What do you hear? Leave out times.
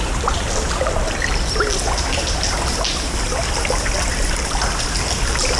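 River current rippling and trickling over riffles close by, with a steady low rumble.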